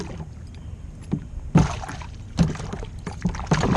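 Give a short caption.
Irregular knocks and bumps on a plastic fishing kayak while a caught pickerel is handled and unhooked beside the hull, with a few short noisy bursts.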